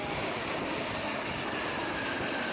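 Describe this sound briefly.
Jet engines of a six-ship formation of Aero L-39 Albatros trainer jets flying past: a steady loud rumble with a faint whine that falls slowly in pitch.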